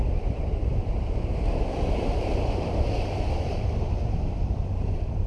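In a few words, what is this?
ocean surf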